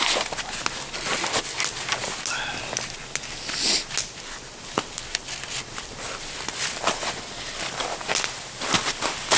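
Wood fire crackling: a soft hiss broken by scattered, irregular sharp pops and snaps.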